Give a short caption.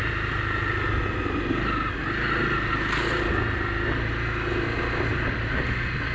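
Honda CRF250 Rally's single-cylinder engine running steadily under riding load.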